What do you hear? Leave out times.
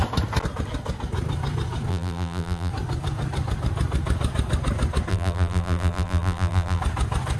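Công nông three-wheeled farm truck's 24-horsepower single-cylinder diesel engine chugging with a rapid, even beat as it hauls a load of sand.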